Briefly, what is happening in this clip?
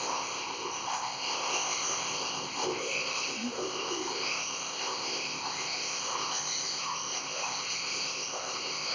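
1/24-scale Formula Truck slot cars racing on a multi-lane slot car track: a steady high whine of their small electric motors, rising and falling a little as the cars pass.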